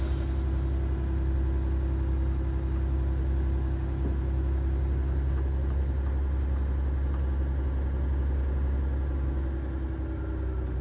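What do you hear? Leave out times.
Volvo Olympian double-decker bus heard from the lower deck while under way.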